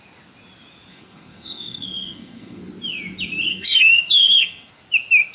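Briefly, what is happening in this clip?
Oriental magpie-robin singing.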